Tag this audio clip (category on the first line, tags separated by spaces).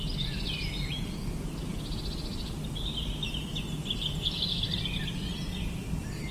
Soundscapes > Nature
phenological-recording soundscape field-recording data-to-sound Dendrophone alice-holt-forest nature weather-data modified-soundscape artistic-intervention raspberry-pi sound-installation natural-soundscape